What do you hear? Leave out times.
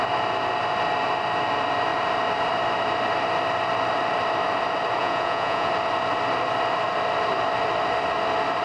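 Lodge & Shipley 21 x 80 heavy-duty engine lathe running under power, its headstock gearing giving a steady whine of several constant tones.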